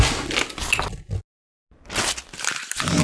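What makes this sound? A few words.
paper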